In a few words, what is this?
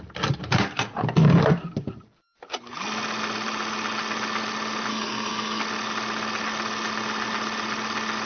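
sound effects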